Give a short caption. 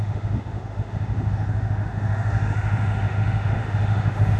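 WDP4D diesel locomotive with its EMD 16-cylinder two-stroke engine approaching under power with a passenger train, a steady low engine drone and rising wheel-on-rail noise growing louder as it nears.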